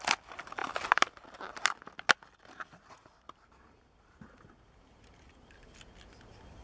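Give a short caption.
A Hot Wheels blister card being torn open by hand.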